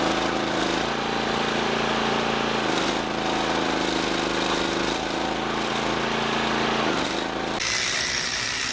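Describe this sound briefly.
The engine powering a hydraulic log splitter runs steadily, its pitch dipping under load now and then.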